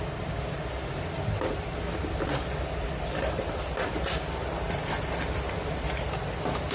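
About seven short, sharp clicks or taps at irregular intervals over a steady low hum.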